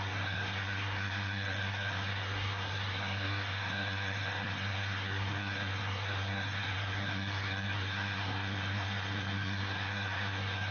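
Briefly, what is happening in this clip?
An ATR 72-600's turboprop engines and propellers in flight, heard inside the cockpit: a loud, steady drone with a strong low propeller hum over a constant rush of engine and air noise.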